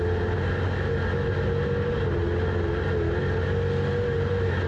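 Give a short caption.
Dirt-track street stock race car's V8 engine at racing speed, heard from inside the cockpit, its pitch rising and falling through the turns.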